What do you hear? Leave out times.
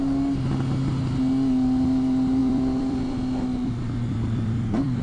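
Triumph Street Triple 675's inline three-cylinder engine, heard over wind rush on the microphone. It runs steadily.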